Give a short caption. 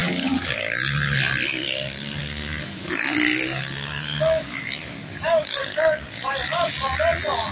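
Motocross dirt bikes racing, their engines revving up and dropping back again and again as riders pass, jump and land, with people's voices mixed in.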